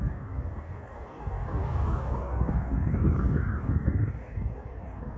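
A passing vehicle: a low rumble that swells over a couple of seconds to a peak around the middle and then fades.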